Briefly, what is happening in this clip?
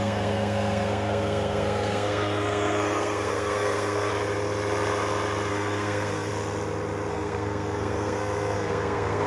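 Paramotor engine and propeller running steadily at high power during takeoff and climb-out.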